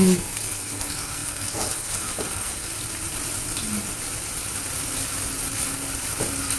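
Chopped shallots, garlic and chili sizzling steadily in hot oil in a frying pan while being stirred with a spatula: the aromatics are being sautéed until fragrant.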